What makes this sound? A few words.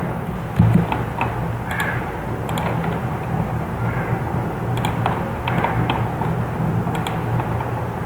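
computer mouse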